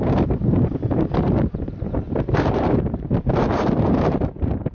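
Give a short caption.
Wind buffeting the microphone on an exposed hilltop, rising and falling in irregular gusts.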